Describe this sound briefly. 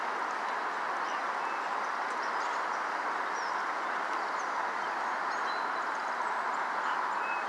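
A steady rushing noise, with faint short bird chirps scattered through it.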